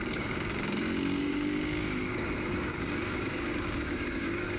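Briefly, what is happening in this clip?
Honda CR250R 250 cc two-stroke single-cylinder dirt bike engine running under way at steady revs.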